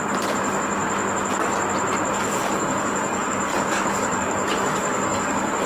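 Fingers picking at and peeling packing tape off a cardboard box: faint scratching with two sharp clicks about two seconds apart, over a steady hiss and a high whine.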